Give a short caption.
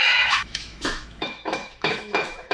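Dishes and cutlery clinking and clattering.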